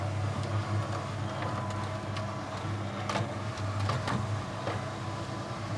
Sound effects > Objects / House appliances
Macro This is a recording of an door shutter closing completely. The sound captures the entire event from start to finish. Meso The event is broken down into distinct actions: the slow descent of the shutter, the final closing motion, and the closing of the horizontal slats. The sound is a combination of the continuous sound of the shutter lowering, followed by the percussive 'clack' of the slats closing together. Micro The recording has a distinct two-part sonic envelope. The initial sound is a continuous, mechanical rumble or whirring noise with a low frequency, indicating the downward movement of the shutter. This is followed by a series of distinct, sharp clicks and clacking sounds as the slats interlock and move upward to close the gaps, creating a staccato effect. Technical Recorded with a Rode Wireless GO II RX, using two TX and an Android phone.
everyday, house